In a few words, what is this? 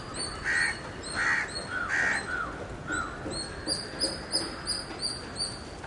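bird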